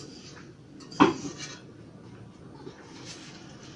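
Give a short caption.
Dishes clattering off-screen.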